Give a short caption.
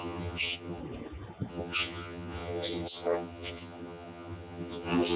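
A spoon scooping a wet corn, mayonnaise and cheese filling and pressing it into soft dough rounds: irregular light clicks and soft, wet squishes.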